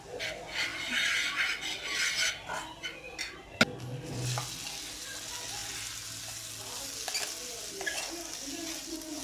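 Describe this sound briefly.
Hot oil with mustard seeds and chilli powder sizzling in a small frying pan.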